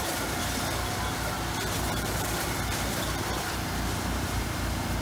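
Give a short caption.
Farm machinery engines running steadily: the small gas engine on an inline bale wrapper and a tracked skid-steer loader handling round bales.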